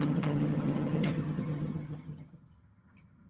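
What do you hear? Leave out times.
Metal lathe running with its chuck spinning a piece of metal round stock, a steady motor and gear hum with sharp crackles of metal chips as it cuts.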